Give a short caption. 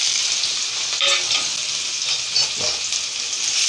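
Freshly added sliced onions sizzling in hot oil in a metal kadai, a steady hiss.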